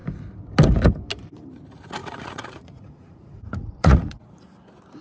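A hand tool clicking and scraping on the fasteners of a car's plastic underbody panel as they are worked loose, with sharp clicks about half a second in and a louder one about three and a half seconds in.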